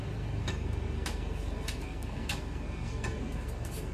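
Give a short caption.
A butcher's knife working through water buffalo meat on a wooden chopping block, giving scattered sharp clicks and clinks over a steady low rumble, with a few brief louder swells of noise.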